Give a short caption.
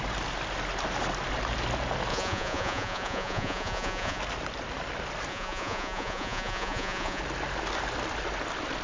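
Shallow creek water running over rocks.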